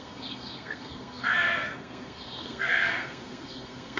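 A bird calls twice, each call loud and about half a second long, the two about a second and a half apart. Faint high chirps of smaller birds sound in between.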